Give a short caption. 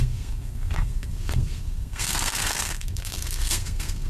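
Baseball card packs being opened and handled: foil pack wrappers crinkling and tearing in four short bursts, with light clicks of cards being flicked and shuffled between them.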